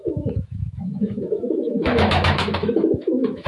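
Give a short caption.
Domestic pigeons cooing, phrase after phrase with only short breaks. Several louder, fuller bursts stand out.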